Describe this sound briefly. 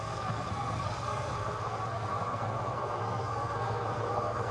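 Diesel-hauled intercity express train approaching and passing: the locomotive's engine drones low and grows steadily louder.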